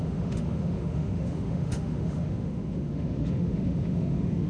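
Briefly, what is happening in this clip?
Steady cabin noise of a Boeing 777-300ER in flight, heard from an economy window seat.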